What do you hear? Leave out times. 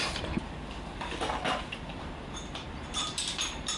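Metal clinks and knocks as steel exhaust pipe sections and tools are handled on a workshop floor.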